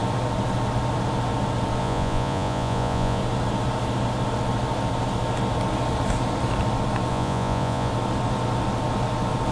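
Steady electrical hum and fan-like background noise, with a few soft handling sounds from a cardboard-and-plastic flashlight package being turned in the hands, a little louder about one and a half to three seconds in.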